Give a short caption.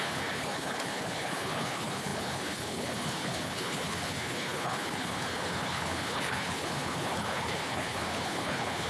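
Steady rush of sea and wind, with small waves splashing a few times.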